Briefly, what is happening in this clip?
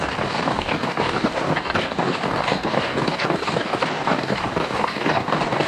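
A steady, rough hiss of gas rushing out of a pipe, with a fine crackling texture and no let-up.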